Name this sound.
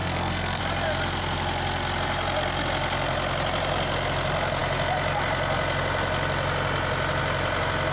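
tractor engine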